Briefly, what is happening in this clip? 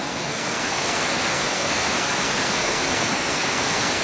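Small waterfall rushing steadily over rock ledges, a continuous roar of falling water.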